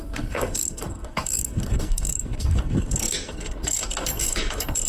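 Socket ratchet clicking in quick runs of strokes as a large engine-mount bolt, just broken loose, is backed out.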